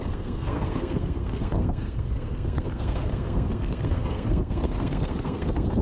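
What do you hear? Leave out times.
Wind buffeting an action camera's microphone as a mountain bike is ridden fast down a trail, over a steady rumble of tyres rolling on the ground and frequent knocks and rattles from the bike over bumps.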